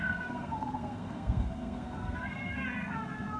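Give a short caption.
An animal's long, drawn-out calls that slide up and down in pitch.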